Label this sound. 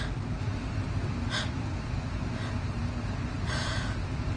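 breathing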